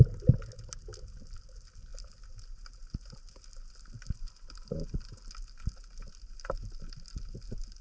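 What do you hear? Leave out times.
Underwater water noise heard through an action camera's housing while free-diving with a pole spear.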